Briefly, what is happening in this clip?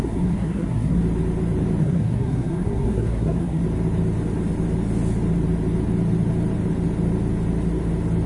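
Mercedes-Benz OM 457 LA inline-six diesel of an O-500MDA bus idling steadily.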